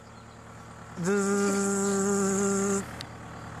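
A person's voice holding one steady, buzzy note for about two seconds, starting about a second in.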